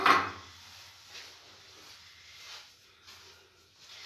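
A ceramic bowl clinks once at the start. Then come faint, soft rubbing and light knocks as hands work margarine in a wide earthenware mixing dish.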